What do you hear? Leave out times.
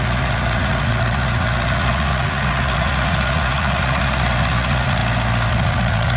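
Farmtrac 6055 tractor's diesel engine running steadily under load as it drives a rotavator through wet paddy soil.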